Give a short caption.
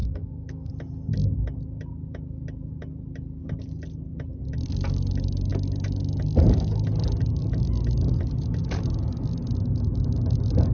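Car interior: a steady low engine hum with light rapid ticking while stopped.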